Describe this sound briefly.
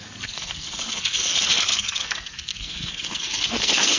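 Radio-controlled drag car fitted with an electric model-airplane motor, launching and speeding off down a concrete road.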